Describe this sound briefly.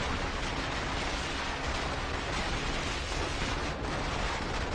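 Motorcycle riding at speed: a heavy, steady rush of wind on the microphone over a faint engine note that holds at steady revs.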